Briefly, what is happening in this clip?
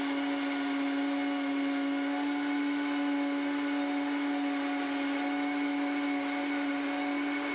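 High-speed countertop blender running on its automatic blend cycle, processing a liquid sauce.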